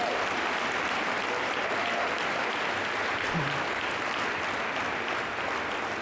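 A large audience applauding, a dense, steady patter of many hands clapping that eases slightly toward the end.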